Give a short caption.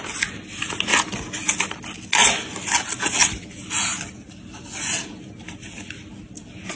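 Trading-card packaging being handled and torn open by hand: irregular rustling, crinkling and tearing of paper and wrapper, broken by sharp clicks and snaps.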